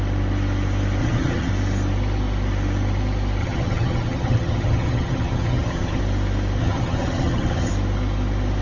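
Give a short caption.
John Deere 1025R compact tractor's three-cylinder diesel engine idling steadily.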